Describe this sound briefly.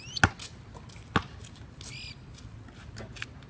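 Basketball bouncing on a concrete court: five sharp, single bounces at uneven intervals as it is dribbled.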